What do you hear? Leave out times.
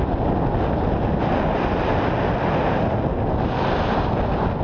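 Wind rushing over the camera's microphone at skiing speed: a loud, steady roar.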